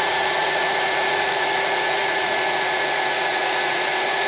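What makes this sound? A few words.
belt sander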